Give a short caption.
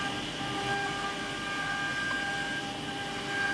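CNC router spindle running at high speed while routing grooves into a veneered cabinet-door panel: a steady high whine over a rushing hiss, its tones swelling and fading as the bit cuts.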